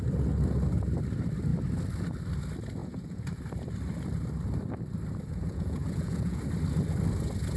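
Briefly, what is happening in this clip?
The two Wright R-2600 radial engines of a B-25 Mitchell bomber running as it taxis, a loud, low, steady drone.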